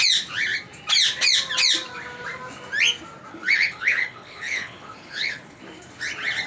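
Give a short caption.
A colony of cockatiels calling and chirping.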